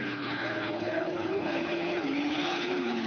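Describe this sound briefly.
Several Spezialcross autocross buggies with over-1800 cc engines racing together on a dirt track, their engines revving up and down through gear changes, with falling pitch as cars sweep past. Tyres and thrown dirt add a steady noise under the engines.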